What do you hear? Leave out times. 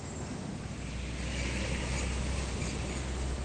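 Roadside traffic: diesel trucks and motor scooters passing one after another, a heavy low engine rumble that swells and fades as each big truck goes by.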